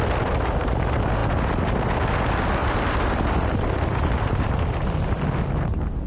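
Airflow buffeting the microphone of a camera on a paraglider pilot's harness in flight: a loud, steady rush of wind noise. The higher hiss eases off about six seconds in.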